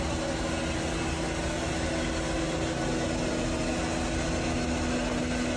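MAMNV BR151 robot vacuum-mop running across a hardwood floor, a steady whirring hum with a low drone.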